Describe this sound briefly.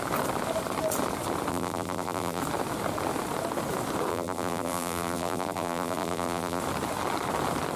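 Steady rain falling on wet pavement, a dense, even patter of drops.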